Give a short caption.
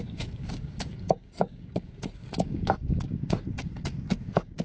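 Wooden pestle pounding shallots, chilies and garlic in a mortar.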